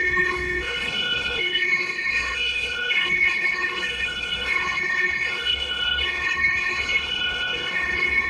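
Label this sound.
fire engine siren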